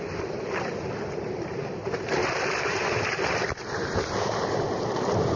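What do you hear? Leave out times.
Rough sea rushing and breaking around a sea kayak's bow, mixed with wind on the microphone.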